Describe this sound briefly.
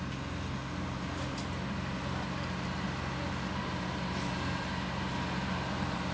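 Diesel engines of hydraulic excavators running steadily while they tear down a building.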